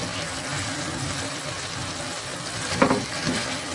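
Chicken simmering in sauce in a frying pan, a faint steady bubbling hiss as the sauce reduces and thickens. A brief louder sound about three seconds in.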